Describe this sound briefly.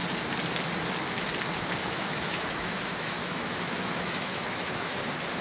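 Heavy rain pouring down during a storm: a steady, dense hiss of rain hitting the ground, flecked with the patter of individual drops.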